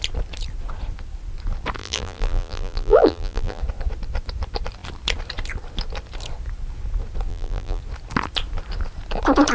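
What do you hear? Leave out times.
Close-miked mouth sounds of someone chewing and biting a dry, crumbly kabocha pumpkin cream-cheese cookie: many small wet clicks and smacks.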